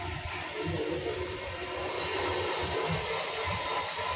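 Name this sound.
noise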